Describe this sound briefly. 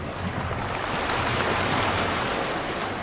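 Hummer H1 wading through a muddy pond: the wash and splash of water pushed aside by the truck over a low engine rumble.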